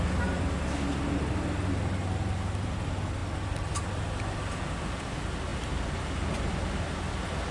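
Car engines idling in a queue of traffic: a steady low rumble.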